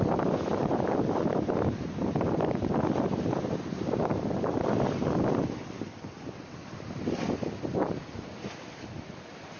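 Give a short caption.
Ocean surf breaking and washing over a breakwater and rocky shore.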